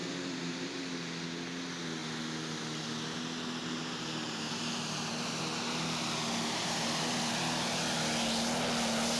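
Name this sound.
tractor engine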